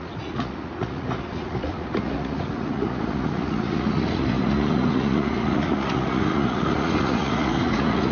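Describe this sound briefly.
A tram approaching and passing close by.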